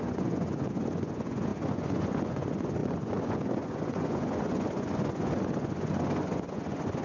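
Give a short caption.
Helicopter engine and rotor running, a steady hum with several held tones.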